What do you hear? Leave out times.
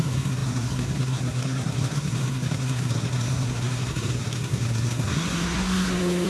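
Supercharged nitromethane-burning V8 engines of front-engine Top Fuel dragsters.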